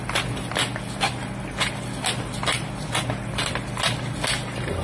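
Thick gravy bubbling in a cast-iron pan, its bursting bubbles giving sharp pops about twice a second over a faint steady hum.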